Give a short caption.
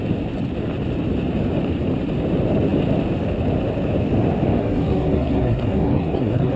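Wind rushing over the camera microphone and mountain-bike tyres rolling fast over loose dirt and gravel on a descent, with the bike rattling and a few sharp knocks along the way.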